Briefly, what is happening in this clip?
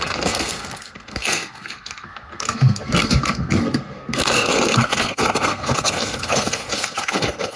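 Clear plastic bag of Lego pieces crinkling and rustling as it is opened and handled, with the small plastic bricks inside rattling and clicking against each other.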